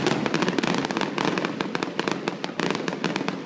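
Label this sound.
fireworks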